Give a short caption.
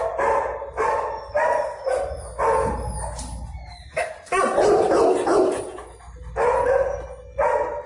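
A dog barking repeatedly, about ten loud barks in short bursts.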